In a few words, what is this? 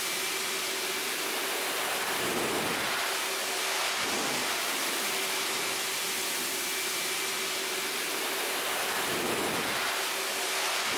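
hiss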